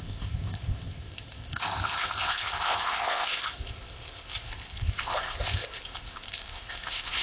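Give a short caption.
Shallow muddy water sloshing and splashing as hands work under the surface.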